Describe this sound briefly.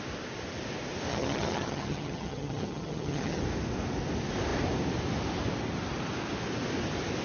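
Sea waves breaking in the surf: a continuous rush of water that swells and eases.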